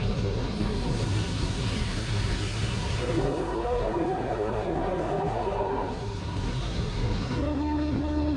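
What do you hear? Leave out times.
Steam locomotive 3801 under way, heard from inside its cab: a steady loud running noise of the engine and wheels on rail.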